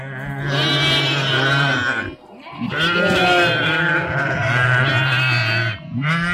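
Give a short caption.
A flock of livestock bleating, many animals calling over one another in long wavering calls.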